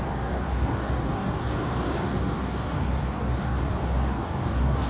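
Steady low outdoor rumble with a faint hiss above it, the kind of background noise picked up by a microphone in the open.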